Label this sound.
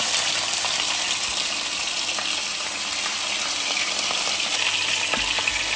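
frying fish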